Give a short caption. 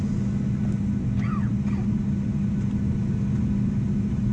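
Steady low drone inside the cabin of a Boeing 737-800 holding still on the ground.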